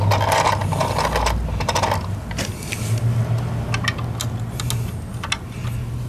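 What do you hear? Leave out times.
A hand-worked diecast model garbage truck.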